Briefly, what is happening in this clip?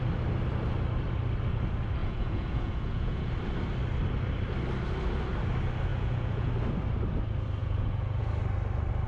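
Honda Super Cub C125's air-cooled single-cylinder four-stroke engine and exhaust heard while riding.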